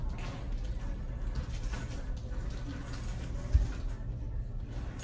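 Store room tone: a steady low hum with a few faint knocks, one short low thump about three and a half seconds in.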